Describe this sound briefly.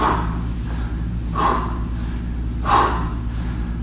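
A man breathing hard from exertion.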